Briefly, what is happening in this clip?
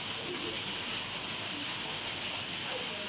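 A steady hiss, with faint snatches of people talking in the background.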